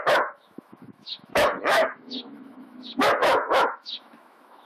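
Young lurcher barking: about seven short barks in three bursts, two, then two, then three.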